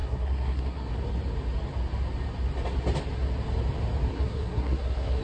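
Steady low rumble of an Indian Railways sleeper coach running on the track, heard from inside the coach, with a short knock about three seconds in.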